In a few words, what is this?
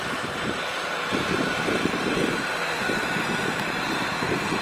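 tractor engine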